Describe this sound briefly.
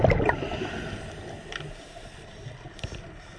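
Underwater ambience picked up by a diver's camera: a steady low water hiss with small clicks.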